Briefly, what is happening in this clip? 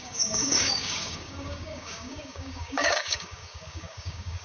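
Small birds chirping, a few short high double notes.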